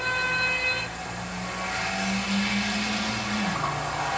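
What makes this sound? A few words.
car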